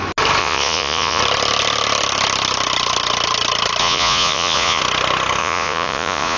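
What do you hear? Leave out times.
Tractor diesel engines, a Farmtrac 60 towing a Swaraj 744 FE hauling a loaded trolley, running steadily under load.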